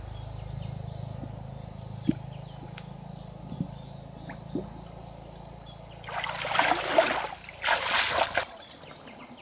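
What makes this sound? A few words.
water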